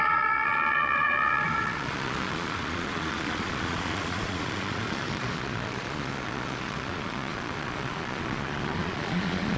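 Ambulance siren sounding steady tones, cut off about two seconds in, followed by steady street and traffic noise. Near the end a Mercedes-Benz Sprinter ambulance's engine rises as it pulls away.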